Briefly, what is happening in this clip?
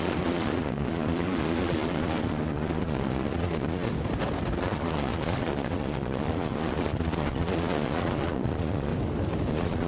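Steady rushing wind buffeting the microphone, with a firefighting helicopter's rotor and engine running overhead beneath it.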